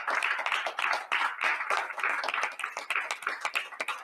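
A handful of people applauding: a quick, irregular patter of hand claps.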